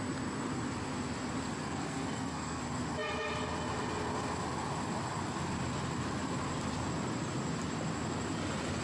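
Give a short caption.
Steady rumble of road traffic that slowly grows louder.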